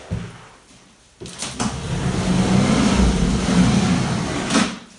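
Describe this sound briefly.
A large cardboard shipping box being unpacked by hand, with its plastic packing straps pulled off: a string of sharp snaps, knocks and rattles.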